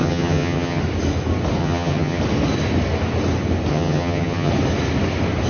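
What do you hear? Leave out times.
An LNER Azuma train running past at low speed, its wheels clicking in a regular rhythm over the rail joints above a steady rumble and hum.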